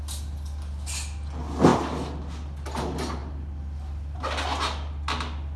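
Clacks and rattles of aluminum trim coil being handled on a portable sheet-metal bending brake, with one sharp clack about one and a half seconds in and a few lighter knocks later, over a steady low hum.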